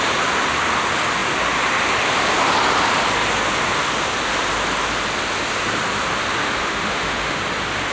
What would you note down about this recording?
Binaural field recording part of a set which seeks to revel seasonal morphology of multiple locations within Scarborough.